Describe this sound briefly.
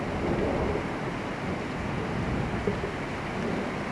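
Steady rain falling during a thunderstorm, an even hiss.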